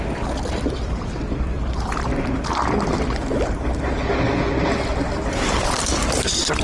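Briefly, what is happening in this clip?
Steady low wind rumble on the microphone.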